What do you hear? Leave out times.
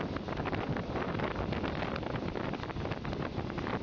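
Wind rushing over the microphone from the window of a moving passenger train, with the train's running noise underneath; a steady loud roar with no breaks.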